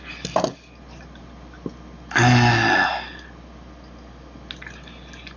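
Pliers clicking sharply against a banana plug's metal lug as it is bent. About midway there is a strained vocal grunt of effort lasting about a second, and a few faint ticks of the tools follow near the end.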